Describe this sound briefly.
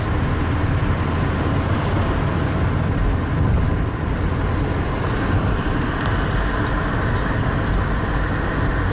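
Steady road and engine noise heard inside the cabin of a car travelling at motorway speed, with a constant low hum.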